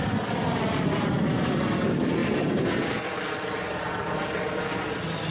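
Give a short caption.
Electric ducted-fan RC jet (CModels M-346 with a Schübeler impeller) flying past overhead.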